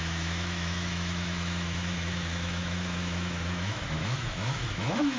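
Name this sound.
motorcycle engine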